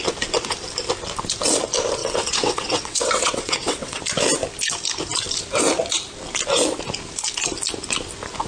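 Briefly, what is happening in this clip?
Chopsticks clicking and tapping against a ceramic bowl while picking apart a braised crucian carp in sauce.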